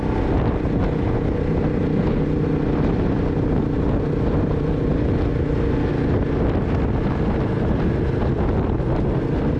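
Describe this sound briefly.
2006 Arctic Cat 500 ATV's single-cylinder four-stroke engine running steadily under way.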